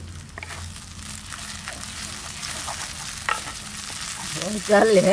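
Spatula stirring and scraping a ground kumal lota paste with fried onions in hot oil in a wok, with a light sizzle and scattered scrapes. Near the end comes a brief wavering vocal sound, louder than the frying.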